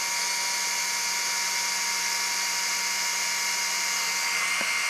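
Cordless drill running steadily, its twist bit boring a hole through a UHMW polyethylene plow cutting edge; an even motor whine.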